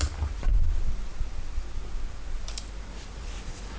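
Light clicks at a computer: a quick pair right at the start and another pair near three seconds in, with a low thump shortly after the first pair.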